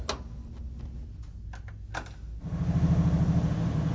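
A few light metal clinks as the winch hook is set, then about two and a half seconds in a Mile Marker hydraulic winch, driven off the engine's power steering pump, starts pulling with a steady mechanical hum under load.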